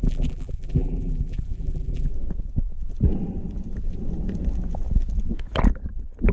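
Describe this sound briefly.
Underwater water noise on an action camera in its waterproof housing: a low rumble with gurgling surges of moving water.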